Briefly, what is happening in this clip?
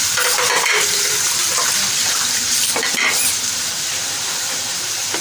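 Raw chicken pieces sizzling in hot oil in a metal wok with garlic and onion.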